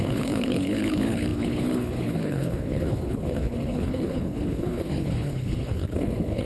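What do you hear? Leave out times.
Dirt bike engine heard from on board while riding a motocross track, its pitch repeatedly rising under throttle and dropping back as the rider accelerates, shifts and shuts off for turns.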